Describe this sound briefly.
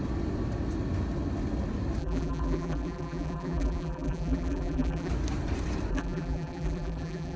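Cabin noise of an Airbus A321-231 rolling along the runway after landing: a loud, steady low rumble from the wheels and IAE V2500 engines, with a faint engine whine slowly falling in pitch as the jet slows.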